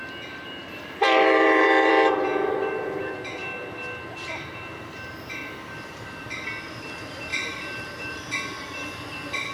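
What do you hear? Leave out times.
Amtrak California bilevel passenger train arriving.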